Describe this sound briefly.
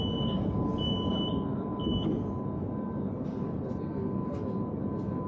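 Door warning beeps of a Sarmiento line electric commuter train standing at a station.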